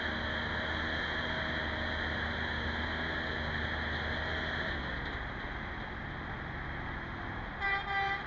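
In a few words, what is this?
engine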